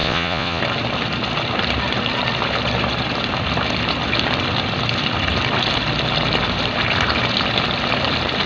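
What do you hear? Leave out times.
Chicken livers simmering in adobo sauce in a pot, giving a steady sizzle with fine crackles.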